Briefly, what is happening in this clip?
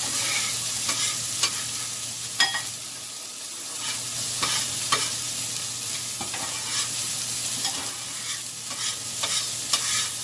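French toast and sausages sizzling on a flat-top griddle, with a metal spatula scraping and knocking on the griddle plate.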